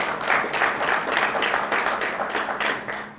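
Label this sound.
audience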